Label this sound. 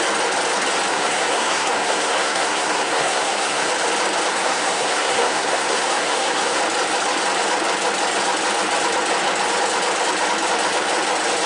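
lathe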